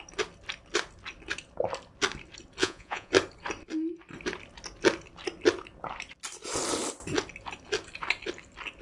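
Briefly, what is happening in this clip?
Close-miked eating of crunchy fresh spicy kimchi and cold soybean-soup noodles.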